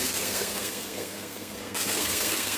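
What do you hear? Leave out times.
Hoover Breeze Evo vacuum cleaner running over carpet, sucking up sequins and pom-poms.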